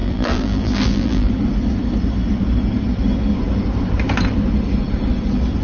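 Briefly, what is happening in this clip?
Control-panel switches on a Laguna SmartShop M CNC router being worked.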